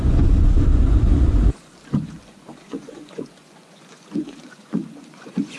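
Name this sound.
rumble and knocks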